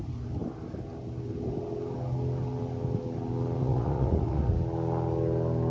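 Light single-engine propeller plane droning overhead, a steady engine tone that grows louder as it approaches.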